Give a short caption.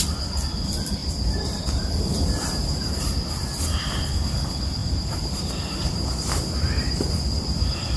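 Steady high-pitched trill of crickets outside, with a few faint taps and rustles of something being handled.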